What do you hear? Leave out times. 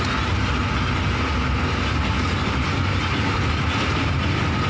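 Bus engine and road noise heard from inside the passenger cabin: a steady low rumble that runs on without a break.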